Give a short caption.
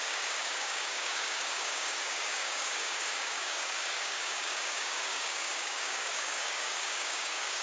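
Shallow stream water running steadily over pebbles and leaves, an even hiss with a brighter high-pitched edge and no distinct splashes.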